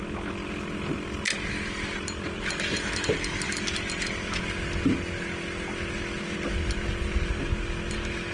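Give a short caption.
Steady motor hum.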